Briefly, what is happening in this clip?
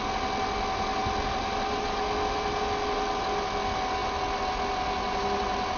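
Traxxas Stampede 4x4 electric RC truck's motor and drivetrain whining at speed, heard from a camera mounted on the truck, with the rumble of its tyres on the paving underneath.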